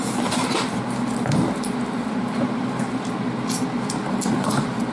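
Cardboard mailer box being handled and opened: scattered taps, scrapes and light knocks, the loudest a dull thump about one and a half seconds in and another near the end.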